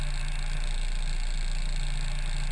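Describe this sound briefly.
A race hatchback's engine idling steadily while the car sits stationary, heard from inside the cabin.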